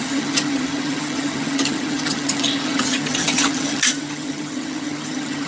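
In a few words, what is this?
computer keyboard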